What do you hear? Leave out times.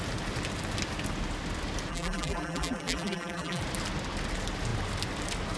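Heavy rain falling steadily, with single drops clicking sharply close by and an uneven low rumble underneath.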